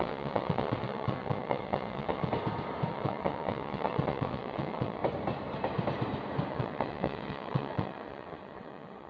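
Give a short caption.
Passenger coaches of an express train rolling past at speed, the wheels clattering quickly and continuously over the rail joints.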